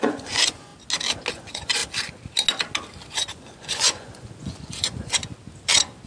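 Hand scraper scraping packed, oily dirt and old mouse-nest debris off a garden tractor's frame and transaxle: a series of short, irregular scrapes with pauses between strokes.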